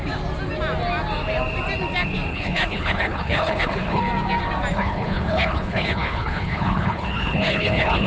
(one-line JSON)
{"title": "Dexing Rd., Huwei Township - Mazu Pilgrimage activity", "date": "2017-03-03 16:54:00", "description": "Firecrackers and fireworks, Many people gathered at the intersection, Baishatun Matsu Pilgrimage Procession, Mazu Pilgrimage activity", "latitude": "23.71", "longitude": "120.43", "altitude": "30", "timezone": "Asia/Taipei"}